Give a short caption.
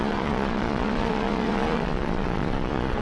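2012 Audi TT RS's turbocharged five-cylinder engine running hard and loud on track.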